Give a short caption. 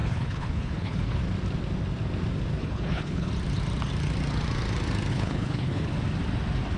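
Steady road-traffic noise with a constant low rumble.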